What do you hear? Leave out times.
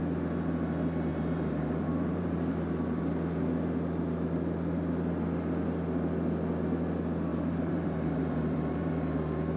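TYM T474 compact tractor's diesel engine running steadily at working speed.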